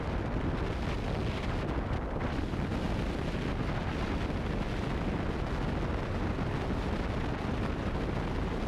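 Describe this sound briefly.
Loud, steady rush of wind over the camera microphone during a skydiver's freefall, beginning in the slipstream while hanging from the wing strut of a small high-wing plane.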